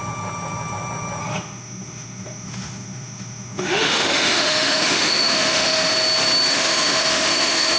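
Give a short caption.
Vacuum cleaner sucking sawdust out of a fresh CNC cut through a hose nozzle.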